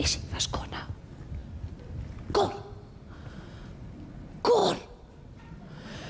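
A woman's voice making wordless sounds: a few short whispered hisses at the start, then two short, loud vocal exclamations about two seconds apart, each falling in pitch.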